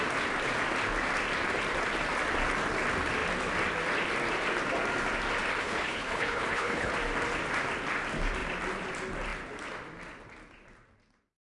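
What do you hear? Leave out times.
Audience applauding steadily, with some voices calling out in the crowd.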